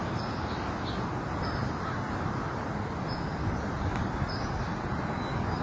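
Steady low rumble and hiss of wind and distant ocean surf, heard from a rooftop a couple of blocks from the beach, with a few faint, short, high chirps from birds.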